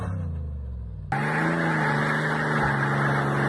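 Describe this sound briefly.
Pickup truck engine held at high, steady revs during a burnout with the rear tires spinning.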